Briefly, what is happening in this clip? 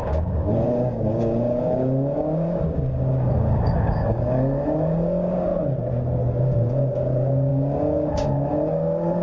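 Opel Corsa's engine heard from inside the cabin, driven hard round a track.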